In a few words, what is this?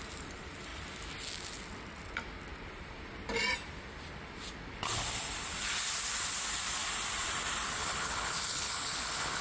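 frying roti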